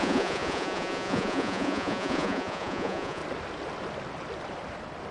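Steady rush of running water that slowly fades.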